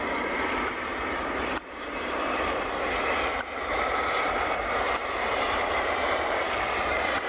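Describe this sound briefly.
Boeing 737-700's CFM56-7B jet engines running as the airliner lands and rolls out along the runway, a steady loud jet noise with no break.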